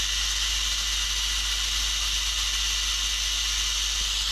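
Hot air rework gun blowing a steady hiss of hot air onto a circuit board to melt the solder under a coil, over a low steady hum.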